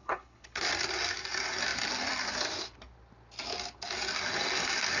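A ROK hand-cranked espresso grinder's conical burrs grinding coffee beans fine for espresso. A couple of knocks come first, then steady grinding that stops for about half a second near the middle and resumes.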